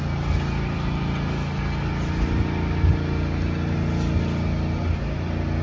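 A steady low engine hum, with a few faint knocks scattered through it.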